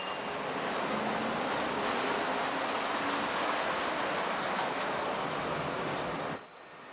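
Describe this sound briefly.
SBB Re 4/4 electric locomotive and InterRegio coaches passing close by, steel wheels rumbling on the rails.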